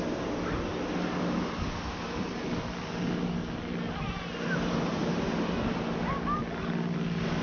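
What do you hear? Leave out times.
Beach ambience: wind buffeting the microphone over the wash of surf, with scattered voices of beachgoers and a steady low hum underneath.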